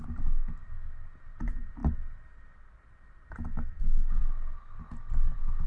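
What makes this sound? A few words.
keypad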